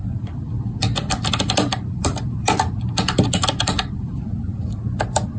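Plastic keys on a Miwa AL5H keypad DTU (AL5HDTU1) handheld lock programmer being pressed: a quick run of clicks between about a half and three and a half seconds in, then two more near the end. This is the staff code and password being keyed in, each followed by Enter, to log into the programmer.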